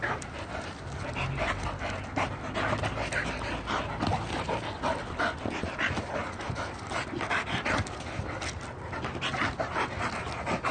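Dogs panting hard during flirt-pole play, with scattered short knocks and scuffs.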